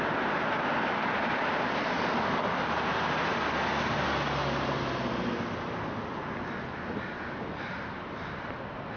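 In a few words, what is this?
traffic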